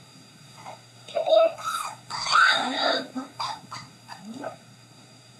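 Four-week-old Goldendoodle puppies whining and yelping: a string of short cries that bend up and down in pitch from about a half to four and a half seconds in, the loudest near the middle.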